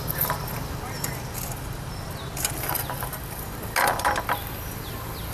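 Light metallic clinks and rattles from a wire grill basket being handled as a grilled fish is lifted out of it. A few soft clicks come first, then a louder short cluster about three and a half seconds in.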